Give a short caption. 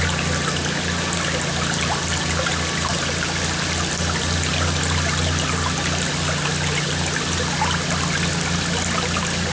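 A small woodland creek trickling steadily.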